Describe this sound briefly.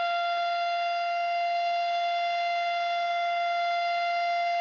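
Erick 2-horsepower mechanical fire siren sounding at full speed, holding one steady, unchanging pitch with strong overtones: the steady Alert signal.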